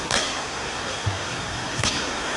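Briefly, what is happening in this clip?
Steady rushing of a river, with about six sharp snaps of dry twigs being broken for kindling.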